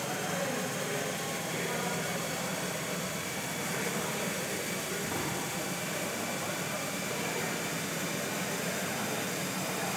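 Electric motor driving a centrifugal pump on a test rig, running steadily as its speed is turned up from about 1160 to 1330 rpm.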